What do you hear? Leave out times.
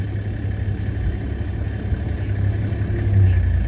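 A vehicle engine running steadily with a low hum.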